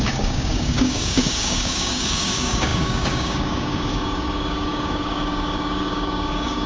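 Passenger train of couchette coaches rolling slowly past. The wheels click over rail joints in the first second or so and there is a brief hiss, then a steady hum with several held tones as the train moves away.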